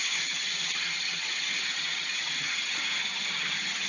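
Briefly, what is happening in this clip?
Electric model train running on its track.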